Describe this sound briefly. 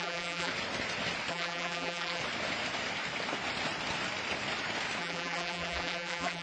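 Hailstorm: hail and heavy rain pelting down as a dense, steady clatter, heard from under a covered porch. It eases slightly.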